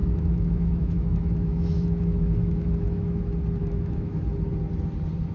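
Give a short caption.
Cabin noise of an Airbus A320 rolling out on the runway after landing.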